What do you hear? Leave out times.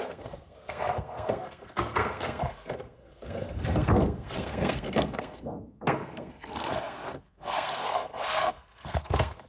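Cardboard toy packaging being handled and opened: cardboard rubbing and scraping, with many sharp taps and clicks.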